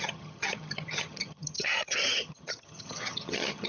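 Close-miked chewing with the lips closed: a run of soft wet mouth clicks. About two seconds in comes a loud burst of noise lasting about half a second.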